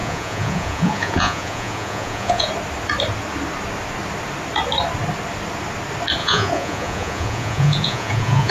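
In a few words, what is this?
computer mouse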